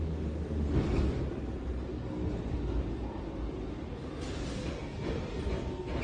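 Metro train running along the platform with a heavy rumble, a few wheel clacks over the rail joints and a short wheel squeal near the end. The sound eases off as the train moves on.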